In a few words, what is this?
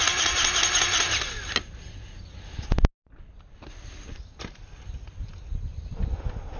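grease gun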